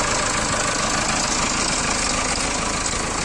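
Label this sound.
backhoe loader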